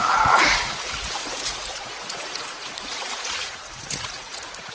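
River water washing and splashing around an inflatable packraft crossing the current, loudest in the first second, then settling to a quieter steady wash.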